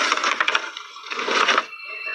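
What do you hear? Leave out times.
Crackling, clicking handling noises as a travel bag is packed.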